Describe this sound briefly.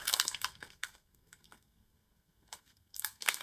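Slime being handled by hand: clear glitter slime kneaded with a dense crackle of quick clicks.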